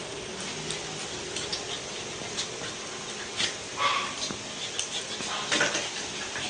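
Two dogs play-fighting: scuffling with scattered short clicks of claws on a tile floor, and one short vocal sound from a dog about four seconds in.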